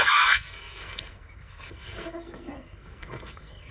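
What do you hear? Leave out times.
Expanded polystyrene sheets squeaking and creaking as a needle is pushed through them and thread is drawn through and pulled tight. Scattered clicks run throughout.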